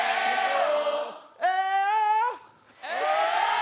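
Call-and-response singing: a man holds a long sung note, and a group of voices sings it back. It happens twice.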